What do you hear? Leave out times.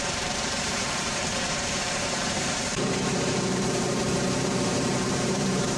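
Ultra-high-pressure water jet from a rotating nozzle blasting paint and rust off a steel ship's hull with water only, a loud steady hiss. A machine drone runs underneath.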